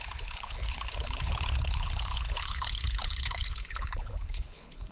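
Trickling, splashing water with a low rumble under it, easing off about four seconds in.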